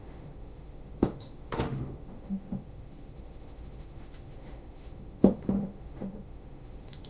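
Seasoning bottles handled and shaken over a plastic mixing bowl: a few sharp clicks and knocks, two in the first two seconds and a quick cluster of three more later.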